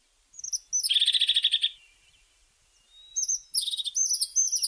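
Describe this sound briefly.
Crested tit calling.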